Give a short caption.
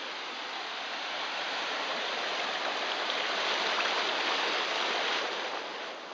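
Ocean surf on a sandy beach.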